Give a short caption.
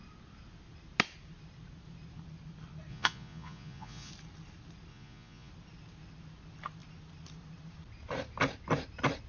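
Three sharp knocks as a coconut is struck with a knife to crack it open.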